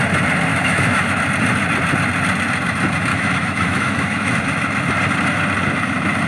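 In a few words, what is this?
combine harvester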